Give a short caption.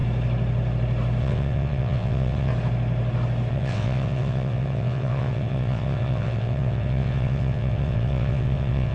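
A steady low machine hum.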